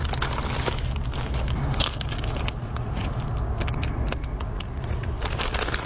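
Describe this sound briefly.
Crinkling and crackling of a plastic soft-bait package being handled, in scattered clicks over a steady low rumble.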